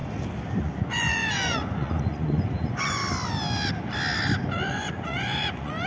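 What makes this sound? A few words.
gull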